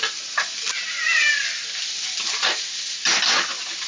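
Food sizzling in a frying pan while a spatula stirs and scrapes it, with sharp clanks of utensil on pan. A short high falling squeal about a second in.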